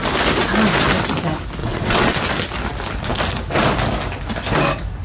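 Clear plastic garment bags and sheeting rustling and crinkling as they are handled, in irregular bursts, with a sharper crackle near the end.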